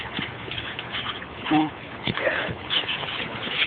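Two people wrestling on a trampoline mat: scuffling with scattered soft knocks of bodies moving on the mat, and a short grunted "mm-hmm" under two seconds in.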